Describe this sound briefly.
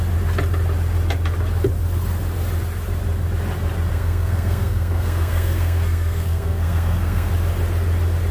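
Sportfishing boat's engine droning steadily at trolling speed, with wake water rushing behind the stern.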